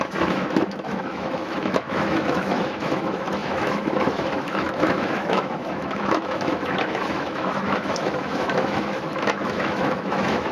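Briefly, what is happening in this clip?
Black walnuts in their shells being stirred by gloved hands in a stainless steel sink of water: a dense, continuous clatter of nuts knocking together and against the steel, with sloshing water.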